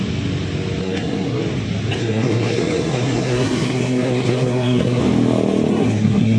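A motor vehicle engine running close by, a steady hum that grows louder toward the end.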